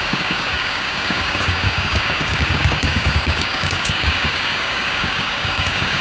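Typing on a computer keyboard: a run of faint, quick keystrokes, busiest about two to four seconds in, with a few more near the end.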